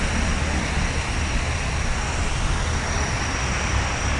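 Steady outdoor city ambience: a low rumble of distant traffic, with a thin, steady high tone above it that grows a little stronger about three seconds in.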